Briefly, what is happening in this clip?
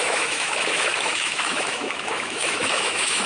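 Swimmers splashing in pool water.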